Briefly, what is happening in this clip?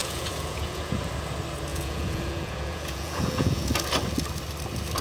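Hitachi crawler excavator's engine running steadily while it clears grass, with a faint whine over the low drone.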